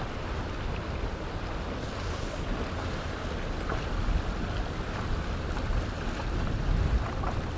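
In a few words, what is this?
boat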